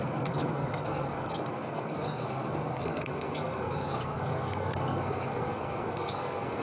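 Crossbills giving short high chip calls every second or two, with a single sharp click a little past halfway.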